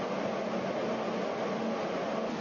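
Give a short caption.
Weaving-mill textile machines running.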